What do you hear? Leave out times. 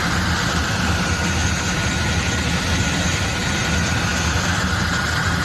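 Tractor-mounted cannon air-blast sprayer running, its double 500 mm centrifugal turbine fan driven from the tractor's PTO and blowing spray mist with a steady loud rush and a high whine that swells and fades, over the tractor engine's low drone.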